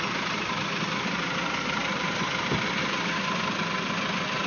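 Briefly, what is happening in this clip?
Steady car engine and road noise heard from inside the cabin of a moving car.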